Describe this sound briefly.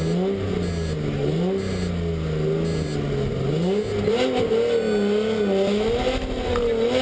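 BMW rally car engine at speed, heard from inside the cabin, its note climbing and dropping back again and again as the car is driven hard.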